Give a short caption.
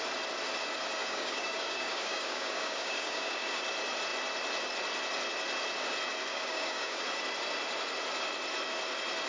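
Tolmac MT-12 front-mounted potato lifter running: the sieving web chains and rollers carry soil and potatoes in a steady mechanical clatter and rasp, over a constant whine of several pitches from the drive.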